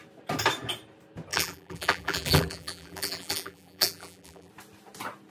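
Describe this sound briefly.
Ceramic mugs and dishes clinking and knocking as they are handled and set onto a kitchen cupboard shelf, a dozen or so separate clinks over a faint steady hum.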